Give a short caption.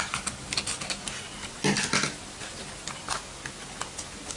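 Small plastic shampoo sachets crinkling and crackling as they are handled, squeezed and torn open: a steady scatter of small sharp clicks with a few louder bunches.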